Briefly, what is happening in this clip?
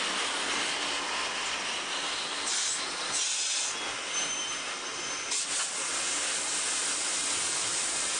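Steam locomotive No 40 close by, with a loud, steady hiss of steam.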